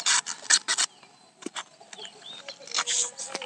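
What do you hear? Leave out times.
Sickle cutting into a banana stem, and hands tearing its fibrous sheaths apart: scattered cuts, scrapes and snaps.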